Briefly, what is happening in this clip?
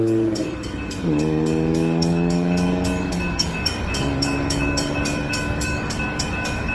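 The last cars of a freight train roll past over a grade crossing, with wheel clatter and rumble.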